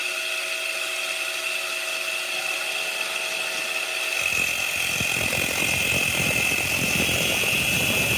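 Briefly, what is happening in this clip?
Angle grinder clamped in a vise as a cut-off saw, running at speed with a steady whine.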